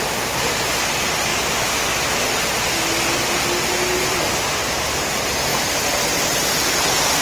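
Artificial waterfall in an alligator pool enclosure: water pouring down a rock wall and splashing into the pool in a steady rush.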